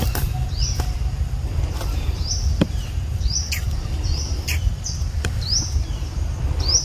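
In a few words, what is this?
bird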